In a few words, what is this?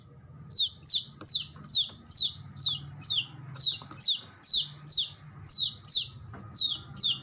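chick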